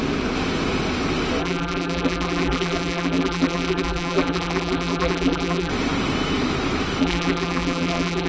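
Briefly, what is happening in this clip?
A heavy truck's engine running steadily, an even drone that does not change.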